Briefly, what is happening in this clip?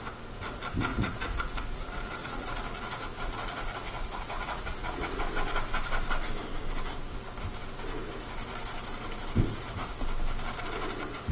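Pencil shading on sketchbook paper: faint, uneven scratching strokes of the lead on the page.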